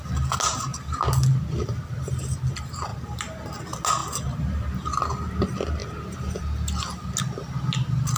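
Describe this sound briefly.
Fired terracotta clay pot being bitten and chewed.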